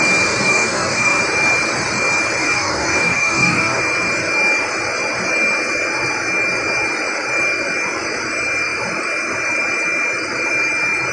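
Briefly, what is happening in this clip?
Steady machinery noise.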